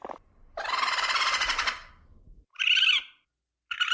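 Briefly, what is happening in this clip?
Raccoon calling.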